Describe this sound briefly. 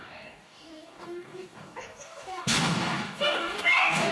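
A dog barking and yipping in repeated excited bursts while running an agility course, with short calls from its handler and a few knocks.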